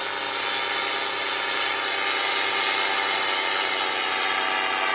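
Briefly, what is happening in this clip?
Paramotor engine and propeller running in flight overhead, a steady drone whose pitch drifts slowly down and back up as the aircraft moves.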